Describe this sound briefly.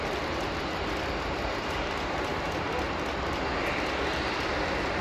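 Jet engines of a South African Airways Airbus A340-600 taxiing, a steady rushing noise that holds level with no change in pitch.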